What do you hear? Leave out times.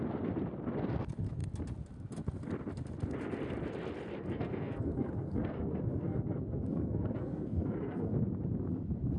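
Hoofbeats of a horse cantering on turf and jumping a bank, with heavy wind buffeting the microphone throughout.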